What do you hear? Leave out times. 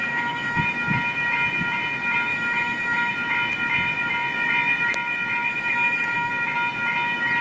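Railroad grade-crossing warning bell ringing continuously with rapid, evenly repeated strokes as the crossing signals flash for an approaching train.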